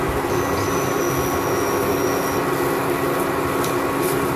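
Steady hum of an induction cooktop running under the pan, with a thin high whine over it. A few light scrapes of a silicone spatula in the pan come near the end.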